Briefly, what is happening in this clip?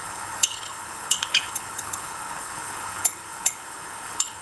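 Metal spoon clinking against a glass jar and ceramic cups while scooping granular powder: about a dozen sharp clinks, often in quick pairs, over a steady hiss.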